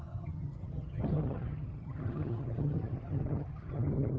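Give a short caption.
Wind buffeting a camera microphone held out on a pole in flight under a tandem paraglider: a loud, steady low rumble.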